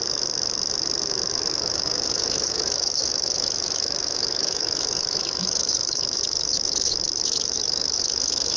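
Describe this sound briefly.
Common grasshopper warbler (Locustella naevia) reeling.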